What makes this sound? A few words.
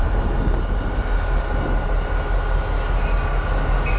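train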